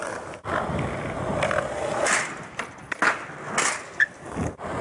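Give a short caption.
Skateboard wheels rolling on smooth concrete, broken by repeated sharp clacks as the board is popped, lands and hits the bank ramp.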